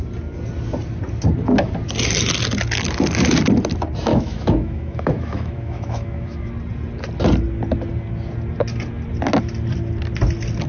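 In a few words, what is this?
handling noise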